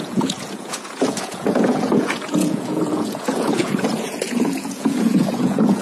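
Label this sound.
paddle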